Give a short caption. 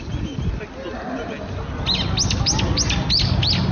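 A small bird chirping.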